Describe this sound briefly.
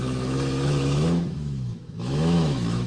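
Suzuki Jimny 4x4's engine revving up and down in repeated surges as the lifted, mud-tyred truck crawls up a steep muddy bank under load.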